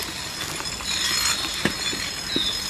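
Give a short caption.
Forest ambience.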